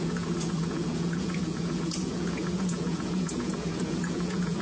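Meat sauce being spread over penne with a spatula: soft wet squishing with many small scattered clicks, over a steady low hum.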